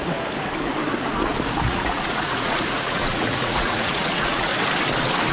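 Stream water running steadily, an even wash of sound.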